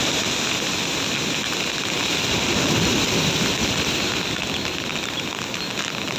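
Steady rain with many small drop ticks, over the low wash of surf.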